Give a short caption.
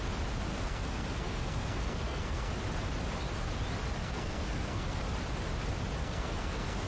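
Steady rain: an even, unbroken hiss with no single drops standing out and no thunder.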